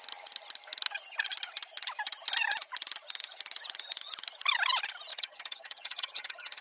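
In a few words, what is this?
mallet and chisel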